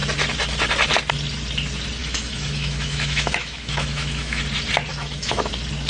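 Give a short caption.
Diced bacon sizzling loudly in a frying pan as it is stirred.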